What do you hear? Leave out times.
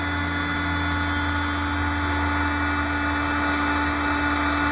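Hot air gun running.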